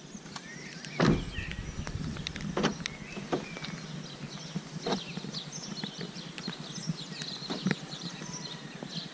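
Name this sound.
car door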